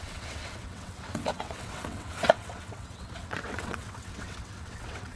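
Food-prep handling sounds: gloved hands working mashed food in a stainless steel bowl, with plastic rustling and a few scattered light clicks, the sharpest about two and a half seconds in.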